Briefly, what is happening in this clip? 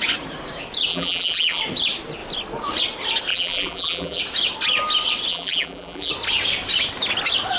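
A flock of sheep and goats on the move: a few bleats rise now and then over a constant dense, high chirping and clicking chatter.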